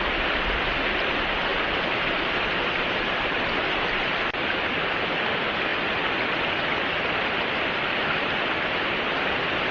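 Steady, even hiss with no distinct events, broken by one momentary drop-out about four and a half seconds in.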